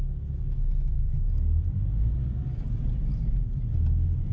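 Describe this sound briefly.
Renault Clio Symbol's engine heard from inside the cabin, running at a low steady rumble while the car waits in traffic.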